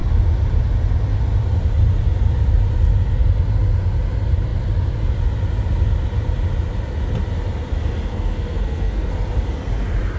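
Steady low rumble of a car rolling slowly over a gravel lane and then grass, heard from inside the cabin. It ends in a brief knock as the phone is handled.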